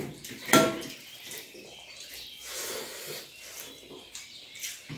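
Eating rice by hand from steel plates: fingers scraping and pressing rice against the metal, with two sharp clinks of the plates in the first second, the second ringing briefly, then softer scrapes and chewing.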